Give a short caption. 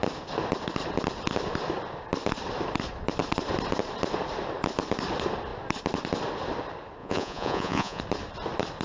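Ground-fired firework cakes (multi-shot barrages) firing at close range.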